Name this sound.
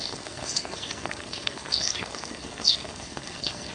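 bird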